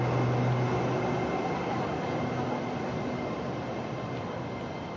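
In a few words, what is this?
electric train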